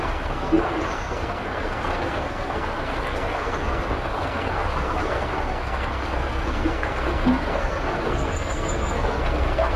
river Alzette flowing, heard under the brigde
(Sony PCM D50)